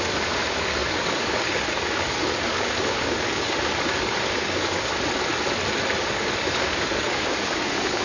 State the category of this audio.
Soundscapes > Nature